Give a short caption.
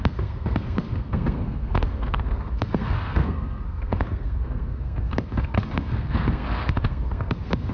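Aerial fireworks shells bursting in a continuous barrage: many sharp bangs, irregular and close together, over a steady low rumble.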